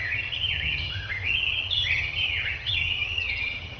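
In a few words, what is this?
bird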